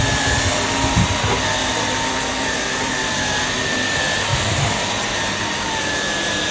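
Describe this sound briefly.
Dyson V12 cordless stick vacuum running with its mini motorhead tool on a bed sheet, sucking talcum powder up out of the mattress beneath.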